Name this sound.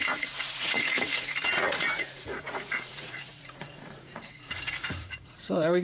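plastic wrapping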